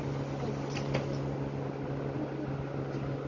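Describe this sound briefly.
Plastic toy dollhouse pieces clicking and tapping as they are fitted together by hand.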